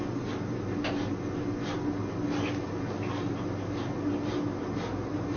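Montblanc No. 14 fountain pen's flexible steel-free gold nib scratching across paper in cursive writing, with soft irregular strokes a little under two a second, over a faint steady hum.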